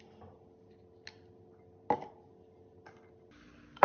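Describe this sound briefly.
Metal spoon clinking and scraping against a ceramic bowl while stirring melted chocolate, mixed with knocks of jars and lids on a countertop.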